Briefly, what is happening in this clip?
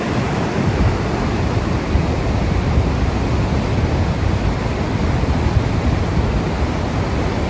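River rapids and a small waterfall rushing over boulders in a steady, full roar of whitewater.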